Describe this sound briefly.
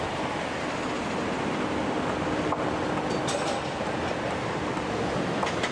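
Case CX370D crawler excavator working: diesel engine and hydraulics under load while digging and slewing.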